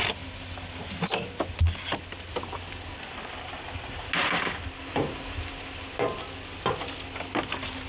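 Scattered clicks, knocks and thuds of gear being handled and set down, with a dull low thump about one and a half seconds in and a sharper clatter about four and a half seconds in.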